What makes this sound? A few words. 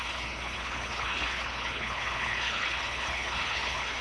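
osprey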